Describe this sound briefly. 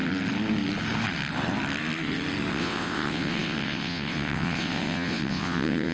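Several motocross dirt bikes racing, their engines revving up and down without a break, one engine note over another.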